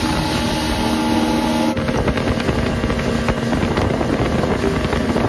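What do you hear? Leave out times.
Speedboat motor running steadily under way, a steady engine hum under wind noise on the microphone.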